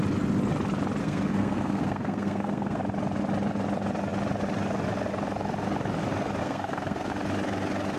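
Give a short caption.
Small bubble-canopy helicopter's engine and rotor running steadily.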